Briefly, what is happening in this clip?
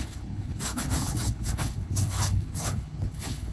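Felt-tip pen writing a line of handwriting on sketchbook paper: a run of short, faint, irregular pen strokes.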